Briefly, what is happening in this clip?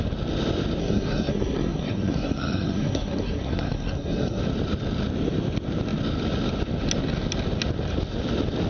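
Wind rush from the airflow of flight buffeting the microphone of a camera mounted on a hang glider: a steady low rumble with no let-up.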